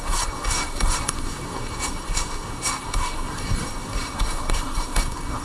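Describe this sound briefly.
Stylus scratching across a graphics tablet in many quick short strokes while painting hair, over a steady low hum.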